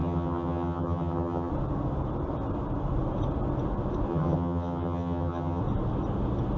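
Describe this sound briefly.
Steady road and engine noise inside a car at highway speed.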